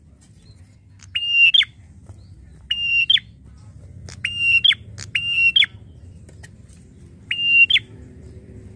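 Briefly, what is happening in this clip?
A red-headed tailorbird (prenjak kepala merah) calling over and over.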